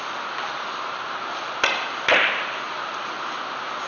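Three-cushion carom billiards shot: a sharp click as the cue tip strikes the cue ball, then a louder, briefly ringing click about half a second later as the cue ball hits another ball, and a faint tick after that.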